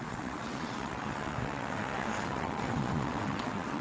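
Road traffic: cars driving past on the road, their tyre and engine noise swelling to a peak about three seconds in as a car goes by.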